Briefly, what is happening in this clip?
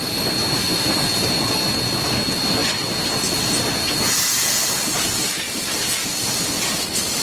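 Cab of a moving 2-8-2 Mikado steam locomotive: a steady, loud running noise of the engine and its wheels on the track, with a faint steady whine.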